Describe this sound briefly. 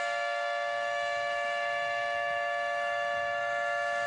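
Federal Signal 2T22 dual-tone mechanical outdoor warning siren sounding its steady alert signal, a loud, unwavering two-tone chord held at full speed.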